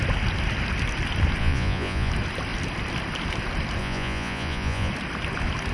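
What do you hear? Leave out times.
Wind buffeting the microphone outdoors: a gusting low rumble over a steady hiss.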